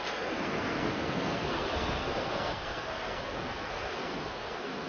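Ocean swell surging and washing over coastal rocks, a steady loud rush of surf, with wind buffeting the microphone.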